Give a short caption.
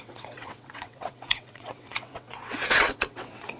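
Close-miked chewing of white whelk meat: many small wet clicking and smacking mouth sounds.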